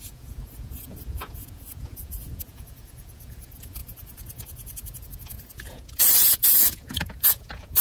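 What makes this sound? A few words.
spray can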